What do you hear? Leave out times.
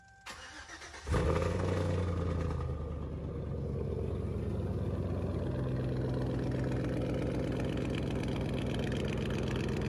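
A 2006 Chevrolet Silverado pickup being started: two short chime tones, the starter cranking briefly.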